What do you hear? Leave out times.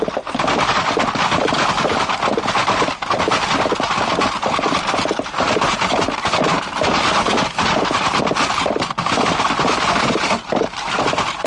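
Hoofbeats of horses pulling chariots: a dense run of rapid thuds.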